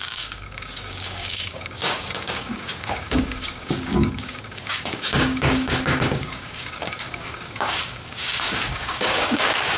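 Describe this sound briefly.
Small metal clinks and clicks of lug nuts being spun off wheel studs by hand and set down.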